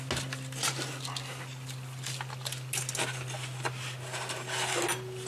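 Sharp clicks and taps of a small plastic doorbell push-button case and its circuit board being handled and set down on a wooden desk, about half a dozen spread over a few seconds, over a steady low hum.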